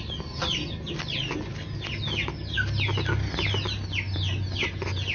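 Young chicks peeping steadily: many short, high cheeps that fall in pitch, several a second, over a low hum.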